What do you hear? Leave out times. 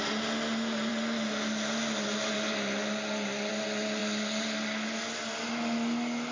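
Diesel engine of a Dodge Ram pulling pickup held at full throttle under load as it drags a pulling sled, a steady high engine note.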